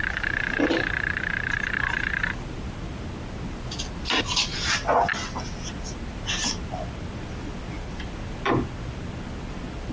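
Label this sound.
clicks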